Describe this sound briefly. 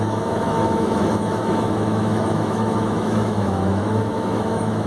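New Holland RG140 motor grader's diesel engine running steadily under load as the grader works, heard from inside the cab, its pitch dipping and rising slightly a few times.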